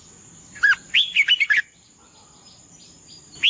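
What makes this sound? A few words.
bulbul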